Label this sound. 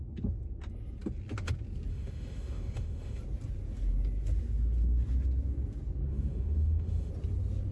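pickup truck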